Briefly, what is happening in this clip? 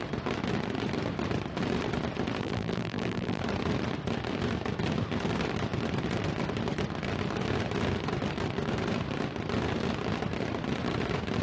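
Fireworks display: a dense, unbroken barrage of aerial shell bursts and crackling, many reports overlapping with no pause.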